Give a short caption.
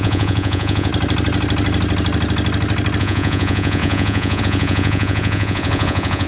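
A fishing boat's engine running steadily, loud and close to the microphone.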